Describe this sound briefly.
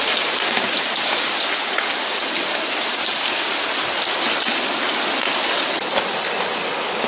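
Light precipitation pattering: irregular soft ticks over a steady hiss.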